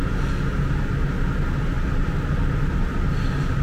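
Steady low background rumble with a faint steady hum, unchanging throughout.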